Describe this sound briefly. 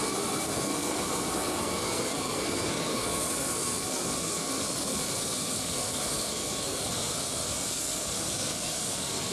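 Antonov An-124's four D-18T turbofan engines at taxi power: a loud, steady jet roar.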